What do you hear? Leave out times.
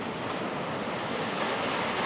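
Ocean surf breaking on a sand bar: a loud, steady wash of waves.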